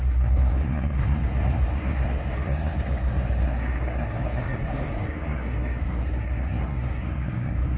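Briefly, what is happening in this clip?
Series 661 (EMD G16) diesel locomotive's two-stroke V16 engine running as it hauls a passenger train past.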